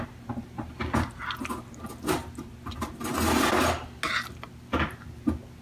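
Serving spoon scooping green bean casserole out of a glass baking dish into a plastic bowl: scattered clinks and taps, with a longer scrape about three and a half seconds in that is the loudest sound.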